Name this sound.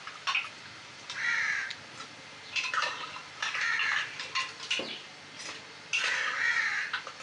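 crow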